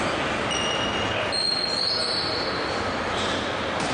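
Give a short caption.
Steady din of a tchoukball game in a sports hall.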